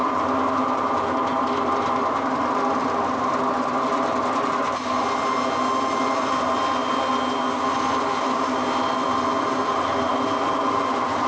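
Large water-cooled circular stone saw running, its blade slicing a stone block into slabs: a steady mechanical hum with several held tones.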